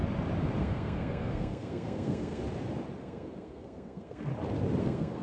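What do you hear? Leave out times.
Wind buffeting the microphone over choppy waves washing around a vehicle stuck in the tide.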